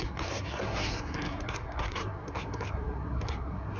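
Paper pages of a small softcover colouring book being turned and riffled by hand: quiet rustling with a series of light paper flicks.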